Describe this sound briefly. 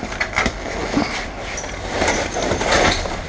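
International VT365 V8 diesel idling with a steady low hum, heard from inside the bus.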